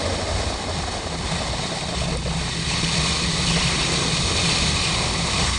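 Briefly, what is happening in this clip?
Motorbike engine running on the move, nearly buried under wind rushing over the microphone.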